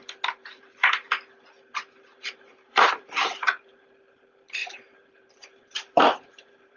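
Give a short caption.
A cardboard photo-set sleeve being handled: its flap folded open and photo cards slid out, with paper rustling and light clicks and about four louder taps of card against the table. A faint steady hum runs underneath.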